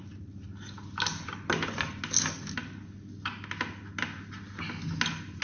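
Light clicks, taps and small knocks of a chrome swivel spout being handled and pushed onto the outlet of an over-sink water heater, scattered irregularly, with a low steady hum underneath.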